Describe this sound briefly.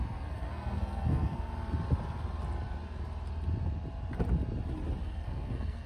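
Wind buffeting the microphone: a gusty, uneven low rumble.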